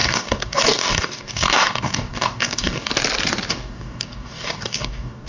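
Trading-card pack wrapper being torn open and crinkled by hand, with sharp crackles loudest in the first two seconds, dying down after about four seconds to a few faint clicks as the cards are handled.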